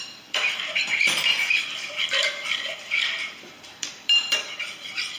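A small spoon stirring sauce in a bowl, clinking and scraping irregularly against the bowl, with a couple of sharper clinks.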